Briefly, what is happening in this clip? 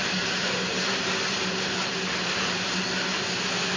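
Loaded coal hopper wagons rolling past on steel rails: a steady, unbroken rumble and rush of wheels and bogies, with a low steady hum running through it.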